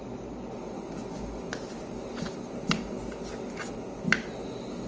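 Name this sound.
earbuds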